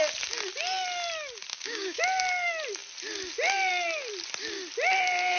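Sliced onions sizzling in hot oil in a pot, with a person's voice over it in four long wordless notes, each rising and then falling in pitch.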